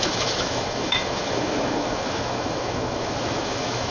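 Steady hiss of room tone, with one faint light clink about a second in, from the ceramic tea bowl as the bamboo tea whisk is rinsed in it.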